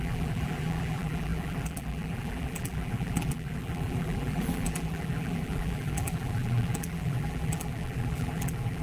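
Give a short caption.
Computer keyboard being typed on in short, irregular runs of keystrokes, over a steady low hum.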